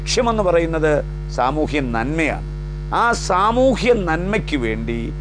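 A man speaking Malayalam in bursts over a steady low hum that carries on unchanged through his pauses.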